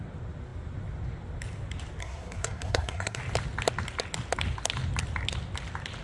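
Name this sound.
clapping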